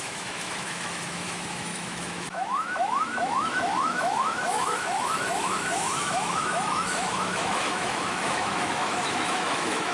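A siren sounding in quick rising whoops, about two a second, over the running of passing truck engines. It starts abruptly about two and a half seconds in and fades away near the end.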